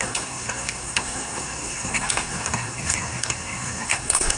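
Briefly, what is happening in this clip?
Metal wrench clicking and clinking on the cylinder-head bolts of a Honda motorcycle engine as they are undone, in scattered sharp clicks.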